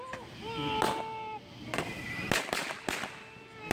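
Aerial firework cake firing shot after shot: a run of about six sharp bangs, roughly half a second to a second apart.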